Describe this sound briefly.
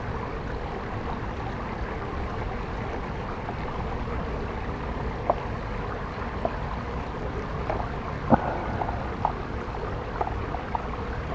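Small stream trickling steadily over stones.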